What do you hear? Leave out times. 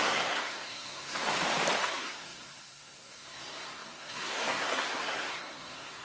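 Small waves breaking and washing up the beach.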